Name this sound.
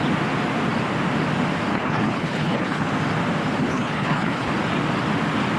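outdoor ambience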